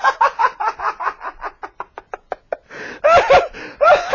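A man laughing hard in a long fit of quick ha-ha pulses, about six a second. It dies down past the middle, then comes back louder for the last second and a half.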